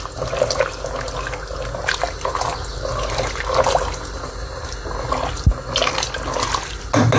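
A wooden spoon stirring spiced cooking liquid in a stainless pressure-cooker pot, with soft sloshing and dripping. There is one sharp thump about five and a half seconds in, and a few loud knocks near the end.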